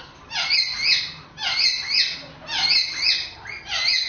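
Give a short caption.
Newly hatched Indian ringneck parrot chicks begging.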